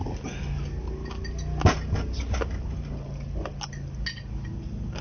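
Eating noises at a meal table: scattered light clicks and clinks, the sharpest about two seconds in, over a faint steady low hum.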